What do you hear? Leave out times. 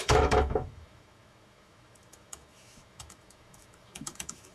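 Laptop keyboard typing.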